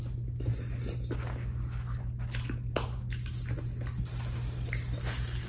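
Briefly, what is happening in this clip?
Close-miked chewing of a bite of fried chicken sandwich, with wet mouth clicks and smacks, over a steady low hum.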